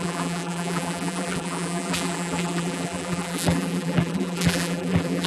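Wooden stake being driven into the ground by blows from the back of a machete: five sharp knocks about half a second apart, starting about three seconds in after steady outdoor background noise.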